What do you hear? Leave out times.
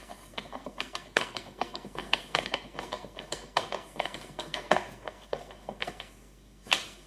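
Hard plastic mower housing parts and a small hand tool clicking, knocking and rattling as they are handled and fitted back together, in irregular runs of sharp clicks with a few louder knocks.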